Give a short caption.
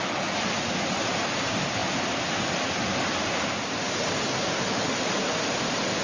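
Wind rushing over the microphone.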